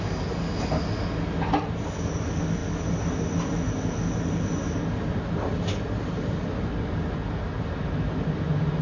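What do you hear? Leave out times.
A diesel train running, heard from the driver's cab.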